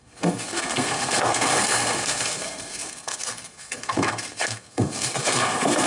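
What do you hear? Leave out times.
Rabbit sounds.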